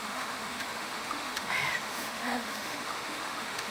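Steady rush of a shallow rocky stream, with a few short mouth sounds from eating. The loudest comes near the end as a bite is taken.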